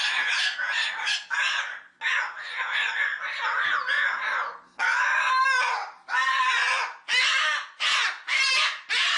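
Moluccan (salmon-crested) cockatoo squawking and chattering in a run of harsh calls, ending with a string of short squawks about twice a second that stop suddenly about a second and a half before the end.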